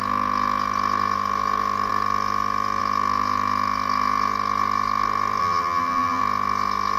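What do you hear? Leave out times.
Espresso machine's pump humming steadily as it pushes water through the coffee puck during extraction.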